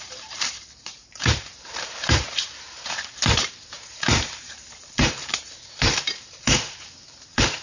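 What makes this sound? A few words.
chopping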